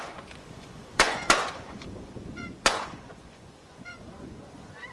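Four shotgun blasts: one at the start, two in quick succession about a second in, and a fourth near the three-second mark. Geese honk overhead between the shots.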